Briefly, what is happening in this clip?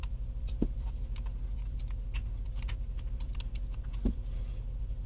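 Cordless drill/driver run in short bursts.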